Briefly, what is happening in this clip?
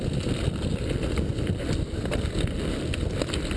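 Wind rumbling on the microphone of a mountain bike ridden fast down a rough gravel trail, with the bike rattling and the tyres clattering over stones in many short knocks throughout.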